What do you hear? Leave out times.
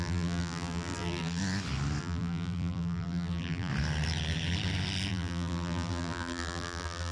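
Dirt bike engines on a motocross track, revving up and dropping back over and over as the bikes ride and jump, the pitch rising and falling with each throttle change.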